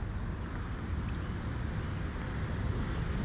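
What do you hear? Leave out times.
Wind buffeting the microphone over a steady hiss of rain falling on the river, slowly growing louder.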